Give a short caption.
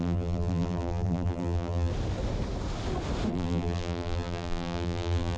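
Strong wind buffeting the microphone over the steady rush of rough sea and water streaming past a J/99 sailboat's hull in about 25 knots of breeze.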